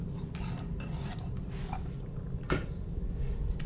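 Metal spoon scraping and stirring cooked aloo pulao in a metal cooking pot: a few short scrapes and clinks, the sharpest one nearly three seconds in, over a low steady rumble.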